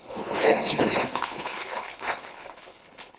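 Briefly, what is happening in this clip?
Cardboard box and packaging being handled: irregular rustling and crinkling with scattered knocks and clicks as an appliance is pulled out of its box.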